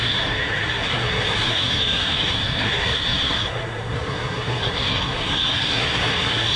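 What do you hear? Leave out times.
Airflow rushing over the camera microphone during paraglider flight.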